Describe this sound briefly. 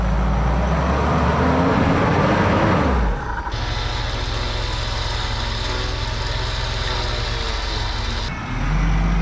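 Mitsubishi Pajero Sport's common-rail diesel engine pulling the 4x4 along an off-road track, revving up and easing off. The sound changes abruptly several times.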